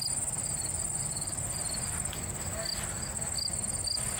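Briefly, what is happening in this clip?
Crickets chirping.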